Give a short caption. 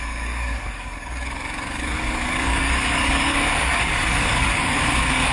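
Kawasaki KLR 650's single-cylinder engine running under way, heard from the bike.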